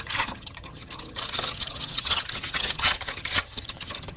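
Foil trading-card pack wrapper crinkling and tearing open as it is handled, a run of dense crackles that stops about three and a half seconds in.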